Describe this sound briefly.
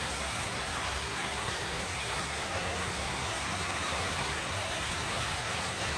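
Steady rain falling, an even hiss with a few faint scattered drop ticks.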